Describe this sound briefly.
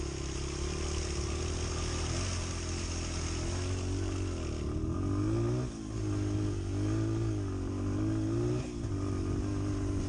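Small four-stroke single-cylinder trail bike engine running while being ridden over rough grass.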